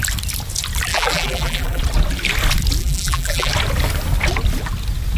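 Canoe paddling: a wooden paddle pulling through the water, with irregular splashing and dripping from the blade over a steady low rumble.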